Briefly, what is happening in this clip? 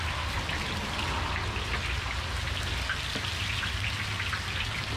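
Hot oil sizzling and crackling in a large pilaf kazan, a steady rain-like hiss over a low rumble, broken by three brief dropouts.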